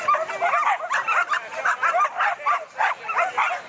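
Dogs barking and yipping excitedly in a dense, overlapping string of short barks, the noise of flyball dogs held back at the start of a race.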